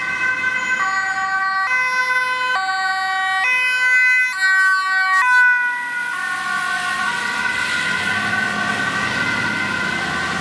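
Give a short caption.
Dutch ambulance two-tone sirens sounding in traffic, alternating steadily between a high and a low note.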